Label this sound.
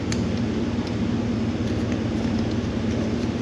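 wire cutters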